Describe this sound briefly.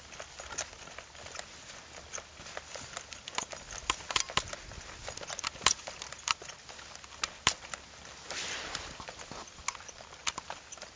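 Hoofbeats of a saddled Paint mare trotting on the soft dirt of a round pen, an irregular run of sharp clicks and thuds.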